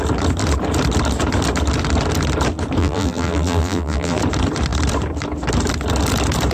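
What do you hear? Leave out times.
Wheels rolling over a dirt-and-gravel driveway.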